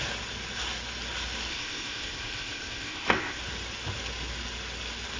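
Chicken breast and sweet pepper strips sizzling steadily in a nonstick frying pan, stirred with a wooden spatula at first. One sharp knock about three seconds in, with a couple of lighter ticks after it.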